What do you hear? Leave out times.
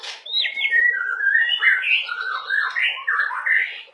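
White-rumped shama (murai batu) singing nonstop.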